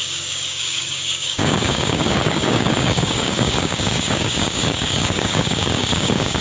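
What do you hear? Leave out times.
Aluminium stovetop pressure cooker whistling: steam forced out under the weight valve in a loud, steady hissing whistle, the sign that full pressure has built up inside.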